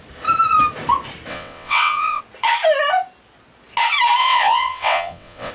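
A young dog whining and yelping in about five high calls whose pitch slides up and down, the longest lasting about a second near the end: a stressed dog wanting to play and interact.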